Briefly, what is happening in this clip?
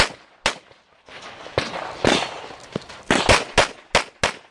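Pistol fire during a practical-shooting stage.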